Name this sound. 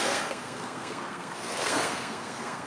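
waves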